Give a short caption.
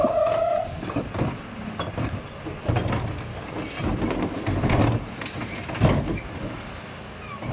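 Mercedes refuse truck's Zoeller rear bin lift emptying wheelie bins: plastic bins clatter and bang against the lift and hopper.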